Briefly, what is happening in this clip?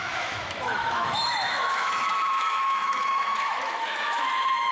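Basketball game on a gym floor.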